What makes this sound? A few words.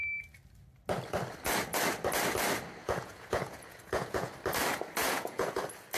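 pistol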